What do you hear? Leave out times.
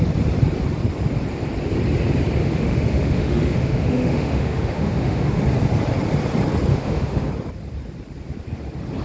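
Rough monsoon sea: breakers crashing and foaming surf washing in over a rock seawall, with wind buffeting the microphone. The surf swells and eases.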